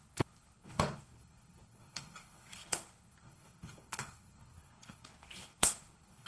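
Playing cards being handled and dealt onto a wooden table: a string of separate taps and slaps as cards are shuffled, dealt and flipped. The sharpest snap comes a little after five and a half seconds in.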